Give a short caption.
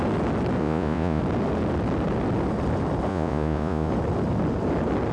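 Wind rushing hard over the microphone of a phone carried on a moving vehicle, with the vehicle's running and road noise beneath. A loud, steady rush with no breaks.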